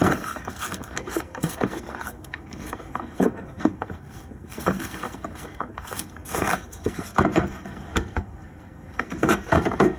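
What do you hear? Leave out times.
Plastic air box housing being handled and fitted into a car's engine bay: scattered knocks, clicks and scrapes of hard plastic against plastic and metal, with gloved hands rubbing over the parts.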